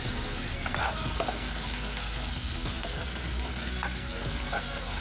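Chicken pieces frying in oil with onion and garlic in a pan, a steady sizzle, while a spatula stirs them and knocks and scrapes against the pan a few times, most sharply about a second in and about four seconds in. This is the sauté stage, the chicken just going into the hot pan.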